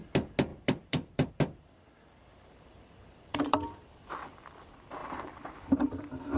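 Rubber mallet giving about eight light, quick taps to the plastic locking clips of a Dometic fridge vent cover, seating the clips. A few seconds later come scattered knocks over a low steady drone.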